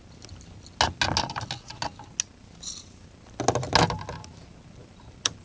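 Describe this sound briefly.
Scattered knocks and clatters as a freshly caught largemouth bass and fishing gear are handled in a plastic kayak.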